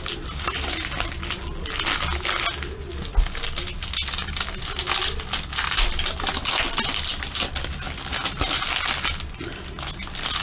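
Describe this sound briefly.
Plastic wrapping on sports-card boxes and packs being torn open and crinkled.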